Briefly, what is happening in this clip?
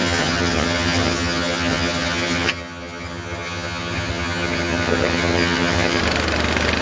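Wooden fishing boat's engine running with a steady low thrum over the wash of surf.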